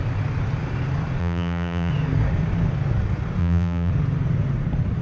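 Heavy diesel engine running with a steady low rumble, and a brief high squeal about one and a half seconds in.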